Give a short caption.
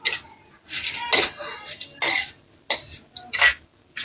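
Steel spoon stirring and scraping coarse-ground pickle spice mix around a stainless steel plate.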